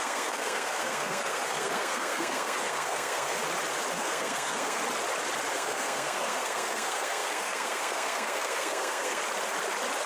Puketi Forest, New Zealand - Puketi Stream
Okaihau, New Zealand, 14 November 2009